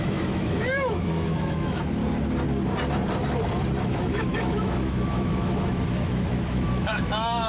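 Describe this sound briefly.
Drift car's engine heard from inside the cabin. It revs up in a few rising sweeps.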